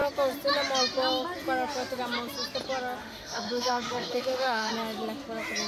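Speech only: a young woman's voice talking steadily.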